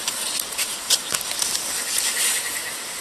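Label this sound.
bighorn sheep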